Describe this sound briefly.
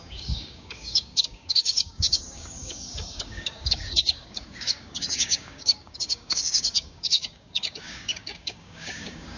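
Rapid clusters of sharp crackling clicks from a small white plastic cup being handled and picked at by a macaque, with a few faint high squeaks in between.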